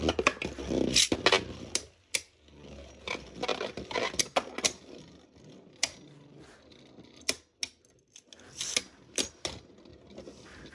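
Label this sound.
spinning top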